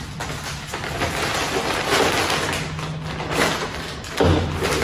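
Clear plastic zip-top bag rustling and crinkling as it is handled, with one sharp thump near the end.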